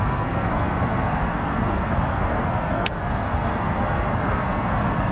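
Wind buffeting the microphone: a steady, loud rumbling noise with one sharp click about three seconds in.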